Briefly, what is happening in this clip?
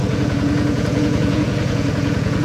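A small engine idling steadily, with a fast, even pulse and a steady hum.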